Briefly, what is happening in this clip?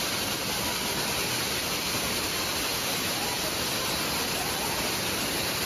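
Waterfall: a steady, loud rush of falling water, an even hiss with no let-up.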